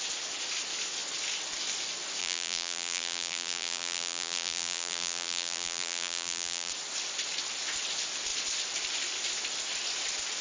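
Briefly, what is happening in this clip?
Rain pouring steadily onto a tiled terrace and clay-tiled roofs, a dense, even hiss that keeps up without a break.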